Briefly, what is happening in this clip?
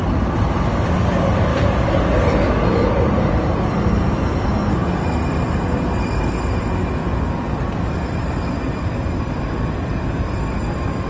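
San Diego Trolley light-rail train running alongside the platform: a steady rumble of steel wheels on rails, with several thin, high, steady whine tones from the electric drive.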